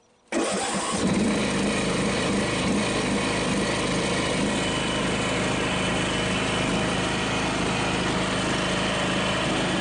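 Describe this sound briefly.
John Deere L108 riding mower's 18.5 hp OHV engine started on the key.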